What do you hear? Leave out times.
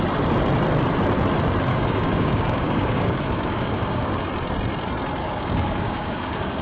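Steady, loud road noise and wind buffeting picked up by a camera mounted low on a bicycle riding over rough, patched asphalt.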